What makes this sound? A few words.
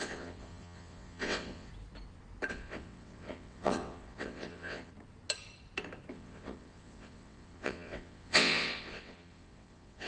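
hose fitting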